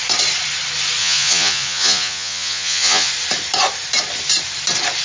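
Chicken pieces sizzling in hot oil in a metal wok while a metal slotted spatula stirs them, knocking and scraping against the pan about ten times at an uneven pace.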